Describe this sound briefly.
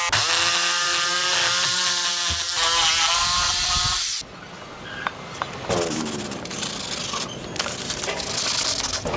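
Corded electric jigsaw cutting round holes through pallet-wood boards.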